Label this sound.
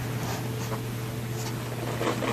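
hamster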